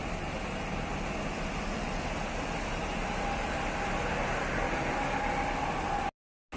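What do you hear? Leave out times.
Bus terminal traffic: the steady noise of bus engines running and moving.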